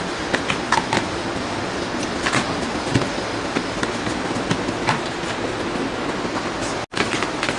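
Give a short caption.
Scattered light clicks and taps of kitchen utensils handling food over a steady hiss.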